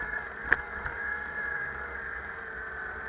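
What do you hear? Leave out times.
Bicycle riding up a paved road: a steady whining hum over low rumble.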